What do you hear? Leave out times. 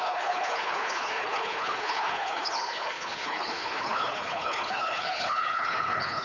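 Basketball game play in a large echoing gym: the ball bouncing on the wooden court and players and coaches shouting to one another, on and off throughout.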